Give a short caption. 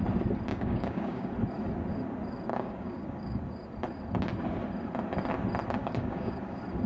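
Fireworks display: aerial shells bursting one after another, a steady low din broken by many sharp bangs and crackles at irregular intervals.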